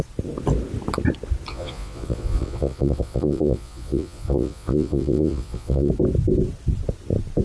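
Dry-erase marker squeaking and scraping on a whiteboard, in many short, faint strokes as letters are written, busiest from about two and a half seconds in.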